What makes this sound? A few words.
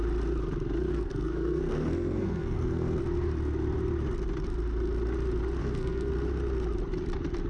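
motorcycle engine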